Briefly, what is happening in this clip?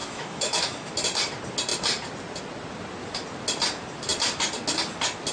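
A cat at its food: a run of sharp, irregular clicks, some in quick clusters of two or three, stopping and starting.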